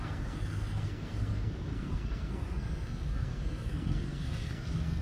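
Street traffic: a steady low rumble of cars on the road alongside.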